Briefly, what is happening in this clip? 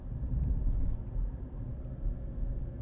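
Car driving through city streets, heard from inside the cabin: a steady low rumble of engine and tyre noise, swelling louder now and then, as over bumps and cracks in the road.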